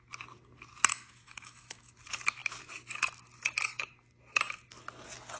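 Handling noises from a pneumatic random orbital sander and its hook-and-loop pad being handled and set down on a wooden workbench: a sharp click about half a second in, then a run of smaller clicks and crinkly rustles.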